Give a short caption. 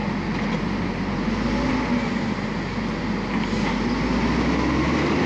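Engine of a wheeled guardrail post-driving machine running steadily as it drives slowly along the road.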